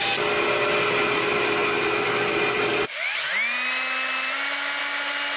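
Band saw running and cutting through a wooden board, a steady noisy whir. About two and a half seconds in, it gives way to a cordless drill spinning up with a rising whine, then running at a steady pitch as it twists a thin wire held in its chuck.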